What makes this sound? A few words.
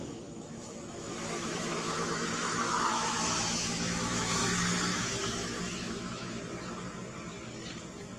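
vehicle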